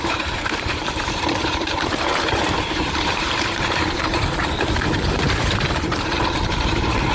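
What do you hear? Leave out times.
Sled runners scraping over packed snow on a downhill run.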